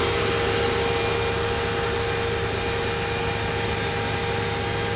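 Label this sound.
asphalt paver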